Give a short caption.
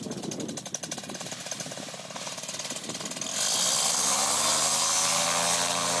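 Paramotor engine and propeller: a rough, rattling idle.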